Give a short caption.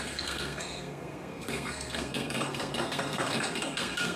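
Egg and milk being beaten by hand in a white ceramic mug: a utensil clinks rapidly against the mug's sides.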